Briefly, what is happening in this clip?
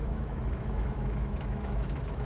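A 1929 Ford Model A's four-cylinder flathead engine running at low speed, heard from inside the mail truck's cab.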